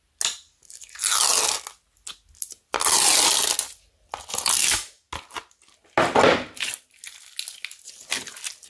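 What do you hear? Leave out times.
Slime being poked, squeezed and stretched by hand: sticky pops, squelches and crunching from beads mixed into the slime, in separate bursts with short pauses between.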